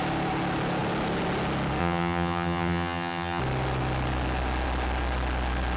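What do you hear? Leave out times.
Suzuki V-Strom's V-twin engine running steadily at cruising speed, under a loud rush of wind and road noise on a bike-mounted camera.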